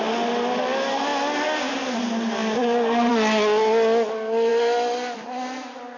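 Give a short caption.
Open sports-prototype hill-climb race car at full throttle, its engine rising and falling in pitch through gear changes as it comes through a bend.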